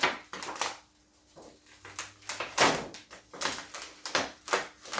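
Thin plastic filter sheet of an LED TV's backlight being pulled up and handled, giving irregular crackles and clicks with a short pause about a second in.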